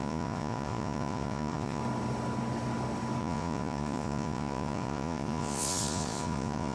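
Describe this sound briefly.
A steady mechanical hum with a held high tone over a low drone, unchanging throughout.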